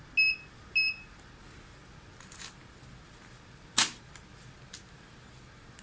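Secure LD-26M money counter beeping three times in quick succession, each short high beep answering a press of its batch button as the batch count is stepped down to 10. About three and a half seconds in comes a single sharp click, followed by a few faint ticks.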